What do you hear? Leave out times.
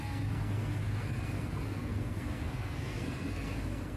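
Steady low background rumble with a hum, without breaks or distinct strokes.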